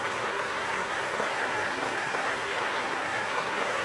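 Steady rushing noise of a convoy of pickups and SUVs driving past on a dirt road, mostly tyre noise on the gravel surface.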